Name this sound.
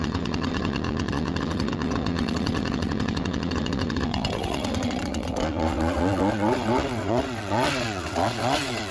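chainsaw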